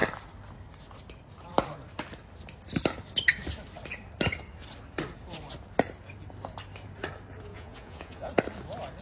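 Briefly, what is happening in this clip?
Pickleball rallies.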